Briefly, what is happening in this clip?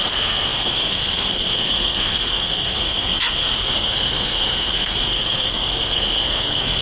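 Steady high-pitched drone of insects in the forest. Two brief sharp sounds cut through it.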